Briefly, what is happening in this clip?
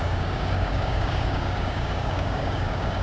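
Heavy diesel engines running steadily as a low drone: a hydraulic log loader working logs onto a parked Kenworth log truck. A few faint light knocks come through.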